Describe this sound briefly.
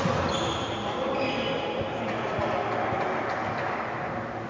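Badminton hall sounds.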